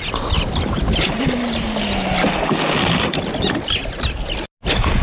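Water lapping and slapping against the hull of a drifting jetski at sea, with scattered small knocks and a short falling hum about one and a half seconds in. The sound drops out for a moment near the end.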